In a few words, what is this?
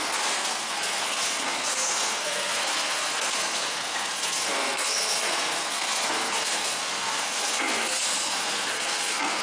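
packaging machine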